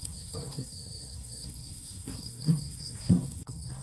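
Steady high-pitched insect chorus trilling in the background. Two short loud knocks come about half a second apart near the end.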